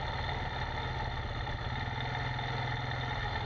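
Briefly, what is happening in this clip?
ATV engine running steadily under way on a dirt trail, heard up close from the front of the quad.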